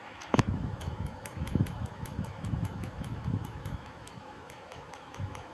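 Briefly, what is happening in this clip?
A puppy's claws clicking quickly and irregularly on a hard terrazzo floor as it pounces on and tugs a stuffed toy tiger, with soft thumps.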